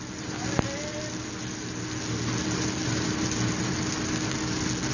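Eggs frying in steel rings on a flat-top griddle, a steady sizzle under a constant low machine hum, with one sharp click about a second in.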